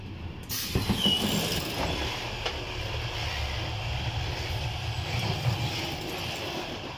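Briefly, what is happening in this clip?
Running noise of a moving passenger train heard from inside: a steady low rumble.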